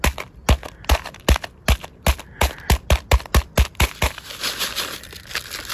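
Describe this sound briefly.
A crunchy Nature Valley granola bar being smashed to crumbs inside its wrapper.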